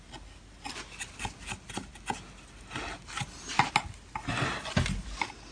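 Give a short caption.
Hand carving gouge scraping and paring fine details into a cast relief: faint, short scraping strokes. A few single ticks come first.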